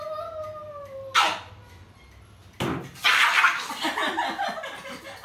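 A pug's long whine, falling slightly in pitch, then a short sharp sound about a second in. About two and a half seconds in, a sudden loud thump, followed by a couple of seconds of rough, noisy scuffling as the dog lunges across the tiled floor.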